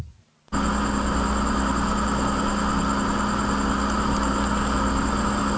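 A brief low sound right at the start, then, about half a second in, a steady hum with faint hiss that comes on suddenly and holds evenly: the background noise of a screen-recorded presentation video as it starts playing, before its narration.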